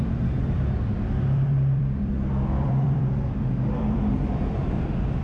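Car engines running at idle, heard as a steady low drone that shifts pitch slightly a couple of times.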